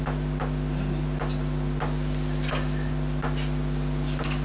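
A few light, sharp clicks at uneven intervals, about one every half second to a second, over a steady electrical hum.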